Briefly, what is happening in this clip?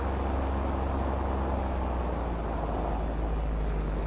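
Paramotor's backpack engine and propeller running steadily in flight, its low drone under heavy wind rush on the microphone.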